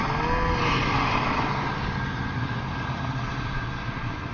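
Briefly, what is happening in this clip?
Snowmobile engines running, a steady low rumble.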